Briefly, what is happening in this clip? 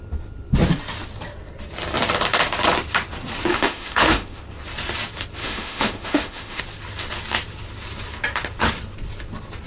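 Plastic bubble wrap being crinkled and torn by hand as it is pulled off stainless-steel exhaust tailpipes: an irregular run of rustling with sharp crackles.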